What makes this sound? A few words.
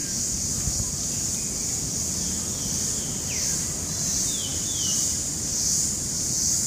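insects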